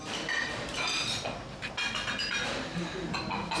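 Dishes and cutlery clinking, with a run of short, sharp clinks that ring briefly, over a low murmur of voices.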